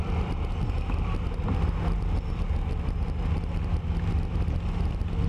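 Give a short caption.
Steady low rumble of a car driving on a rain-wet street, heard from inside the car: engine and tyres on wet pavement.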